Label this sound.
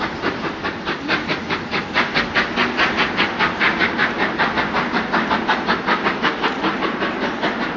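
steam locomotive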